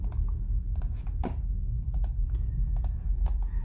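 Computer mouse and keyboard clicks: about a dozen short, sharp clicks at irregular intervals as the 3D viewport is turned around.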